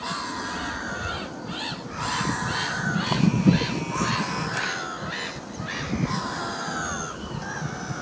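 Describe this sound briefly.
Birds calling: a dense, continuous run of short harsh calls, many of them sliding down in pitch.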